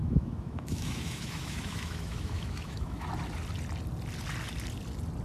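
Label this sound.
pouring water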